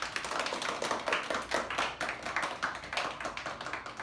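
Small group of people clapping by hand, breaking out all at once and running on as a fast, uneven patter of many claps.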